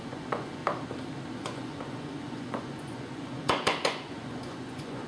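Metal fork clinking and scraping against a glass mixing bowl while walnuts are mashed into a soft cream cheese mixture. There are a few scattered light taps, then three sharp clinks close together about four seconds in.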